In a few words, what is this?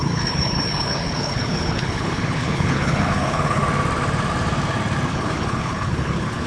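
engine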